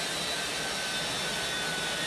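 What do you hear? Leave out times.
Westinghouse J34 turbojet engine running steadily: a loud rushing exhaust noise with a high turbine whine.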